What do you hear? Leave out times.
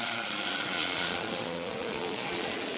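Go-kart engine running hard as the kart laps the track.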